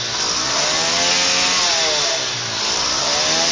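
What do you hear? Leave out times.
Honda Prima motorcycle's four-stroke engine, running with Fanta in place of engine oil, revved again and again.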